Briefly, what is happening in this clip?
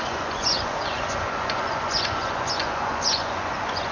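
Small birds chirping.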